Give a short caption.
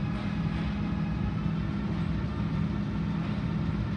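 Packaging machines running: a steady low hum with a faint whine, and a few light clicks.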